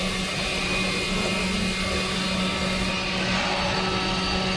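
A steady machine hum with one constant low note, unbroken throughout.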